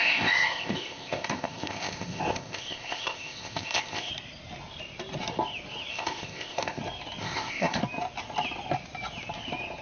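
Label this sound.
chicken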